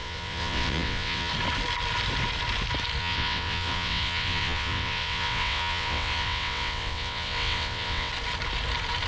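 Wind rumbling on the camera microphone and bike tyres rolling over gravel as the bicycle is ridden; a steady, crackly noise.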